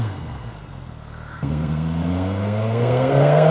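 2015 Suzuki GSX-S1000's inline-four engine, heard from the rider's seat. A rev blip falls away at the start and the engine runs quietly for a moment. Then, a little before halfway, it comes back on the throttle with a sudden step up and accelerates with a steadily rising note.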